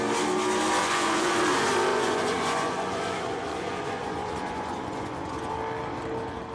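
Two Super Stock drag cars at full throttle down the quarter mile. Their engines are loudest as they pass about one and a half seconds in, the pitch dropping as they go by. The sound then fades as they run away down the track.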